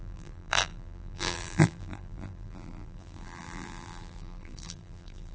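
Small drinking and breathing sounds: two short mouth sounds about one and two seconds in, the second a low gulp and the loudest, then a breathy exhale about three and a half seconds in, with a few faint clicks.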